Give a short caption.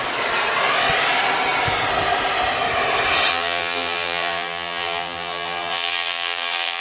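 Hand-held cutting torch cutting through the steel wall of a diesel tank: a steady harsh hiss.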